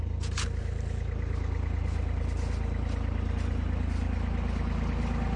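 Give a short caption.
Engine of the RT6000 forklift running steadily.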